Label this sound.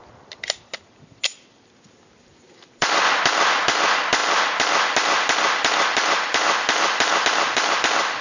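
rifle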